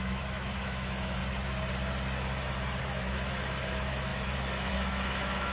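Heavy diesel engine of earthmoving machinery running steadily at low revs, an even low drone.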